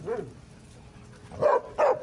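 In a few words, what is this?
dog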